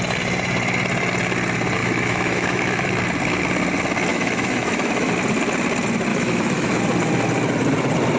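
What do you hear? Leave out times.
Large helicopter flying low overhead, its rotor beating in a loud, fast, steady chop.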